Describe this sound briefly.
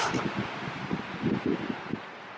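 Wind rushing and buffeting on the phone's microphone outdoors.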